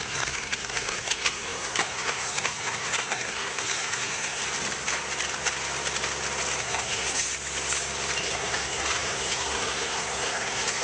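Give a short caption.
Large house fire burning, burning timber crackling and popping densely over a steady hiss.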